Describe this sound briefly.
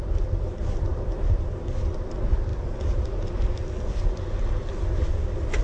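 Steady low outdoor rumble, strongest in the bass and wavering in level, with no distinct events.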